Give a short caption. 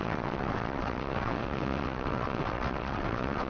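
Yamaha motorcycle cruising at expressway speed, its engine and tyre noise under steady wind rushing over the action camera's microphone.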